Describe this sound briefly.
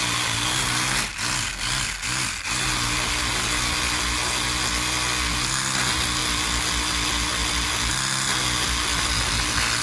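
Oscillating electric toothbrush running with a steady buzz as its round head scrubs loose surface rust from a rusty steel grip frame.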